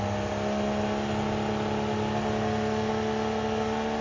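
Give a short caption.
Pro street diesel pickup truck engine held at full throttle under load while pulling a sled.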